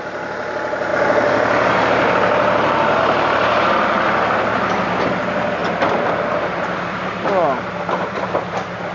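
Diesel engine of a green John Deere farm tractor running as it drives past close by, pulling a wooden trailer; the sound swells over the first second and then holds loud and steady with a low hum.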